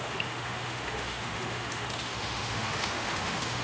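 Steady rain falling on a puddle and wet ground, with the patter of individual drops.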